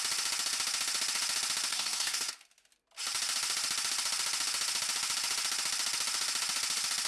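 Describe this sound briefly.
Prototype Shoei MG42 airsoft electric gun with a high-cycle motor firing full-auto in long continuous bursts, a fast rattle of the gearbox cycling.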